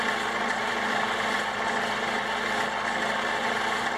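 Homemade bandsaw, built from a RipSaw portable bandsaw mill, running steadily on its electric drive fed from an underpowered cordless-tool battery. Its gear drive runs a little noisy as the blade turns on its pulleys.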